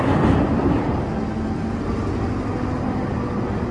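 Caterpillar 992G wheel loader's diesel engine running steadily while its bucket dumps a load of earth into a dump truck, the load pouring into the bed with a rushing noise in the first second.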